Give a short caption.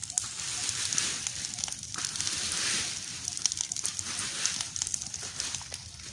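Burning piles of dry leaves crackling.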